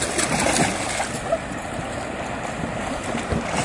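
Steady rush of river water running over shallow rapids, with a few light splashes from a German shepherd wading through the shallows.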